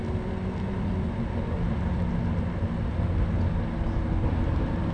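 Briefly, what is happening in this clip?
Steady riding noise from a moving scooter or bike: wind rumbling on the microphone and wheels on the road, with faint steady hum.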